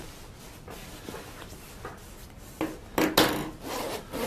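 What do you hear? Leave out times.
Rustling and rubbing of a quilted nylon down jacket being handled and folded on a wooden table, with several sharp clicks and knocks.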